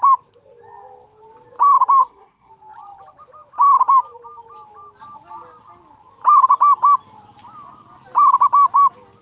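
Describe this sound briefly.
Zebra dove (perkutut) cooing.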